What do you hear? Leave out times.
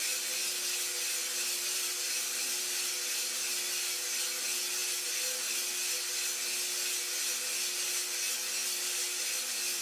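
iRoaster 600 drum coffee roaster running, with green coffee beans tumbling and rustling in the rotating drum early in the roast, over a steady hiss and hum from its motor and fan.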